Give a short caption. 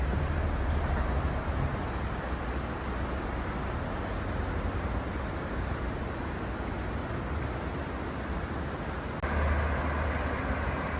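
Steady rush of a mountain river flowing through a rocky gorge, with a low rumble underneath.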